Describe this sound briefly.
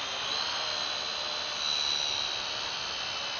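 Syma X5UC quadcopter's small electric motors and propellers whining while the drone is held in hand.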